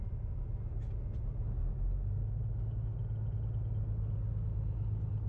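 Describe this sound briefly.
Cat C15 diesel engine of a Peterbilt 389 semi truck running steadily under way.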